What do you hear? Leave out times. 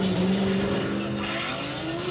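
Drift cars sliding through the corners: engines revving hard, their pitch rising and falling again and again, over a continuous screech of tyres spinning sideways.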